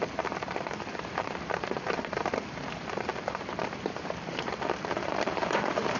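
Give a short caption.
About a dozen sharp, irregularly spaced blows of a hand blade chopping into pine branches.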